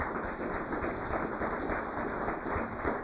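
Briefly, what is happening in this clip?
Audience applauding.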